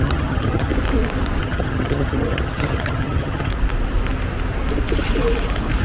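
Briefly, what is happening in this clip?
Rain dripping onto an umbrella as scattered sharp ticks over a low steady rumble.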